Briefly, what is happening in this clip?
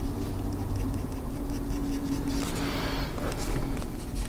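Coloured pencil scratching over toned gray drawing paper in many quick, short strokes, drawing in fur.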